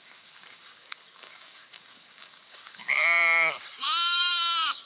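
Sheep bleating twice, about three seconds in and again just after: first a lower call, then a higher one, each lasting under a second.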